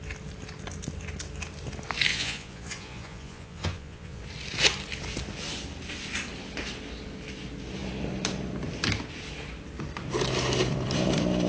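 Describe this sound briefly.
Asian leopard cat chewing and gnawing on a chicken thigh, faint wet crunching and small ticks.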